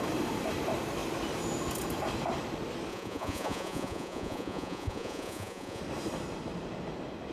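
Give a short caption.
Electric multiple-unit train pulling away past the platform, its motor whine rising in pitch as it speeds up, with wheels clacking over rail joints. The noise fades as the last cars go by.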